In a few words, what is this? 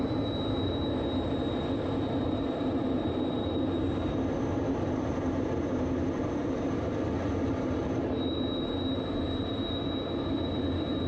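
jet aircraft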